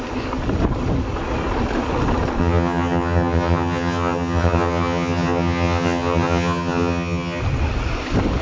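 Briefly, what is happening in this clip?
Wind rushing over the camera microphone while a full-suspension mountain bike (Ibis Mojo HD3) rolls fast down a dirt singletrack, its tyres crunching over the ground and its frame and chain rattling and knocking over bumps.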